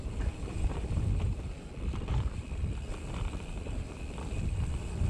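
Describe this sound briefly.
Wind buffeting the camera microphone and a mountain bike's tyres rumbling over rocky dirt trail, with scattered clicks and knocks from the bike.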